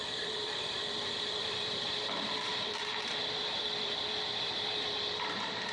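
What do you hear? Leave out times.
Belt conveyors of a recycling picking table and infeed running, each driven by a 10 hp three-phase electric motor through a 25:1 gear reducer.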